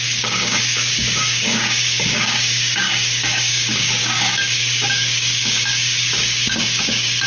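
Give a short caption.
Chile and tomato sauce boiling in a covered pot on the stove. It makes a steady sizzling hiss with scattered small pops and clicks over a steady low hum.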